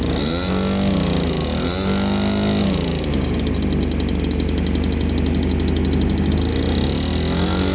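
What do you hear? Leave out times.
Model aircraft engine running steadily.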